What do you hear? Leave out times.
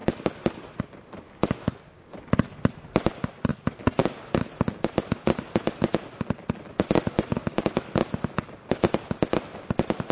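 Jorge JW4002 consumer fireworks battery firing a continuous run of shots.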